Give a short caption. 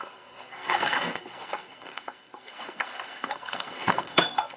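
Metal parts of a cast-iron Briggs & Stratton engine being handled and fitted during reassembly: irregular clinks and rattles.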